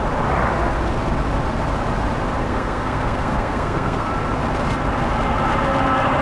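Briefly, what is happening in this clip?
Car driving on a city highway.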